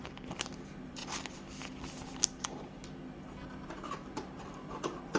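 Trading cards and rigid clear plastic card holders handled by gloved hands: scattered small clicks and taps, with a louder scraping rustle near the end.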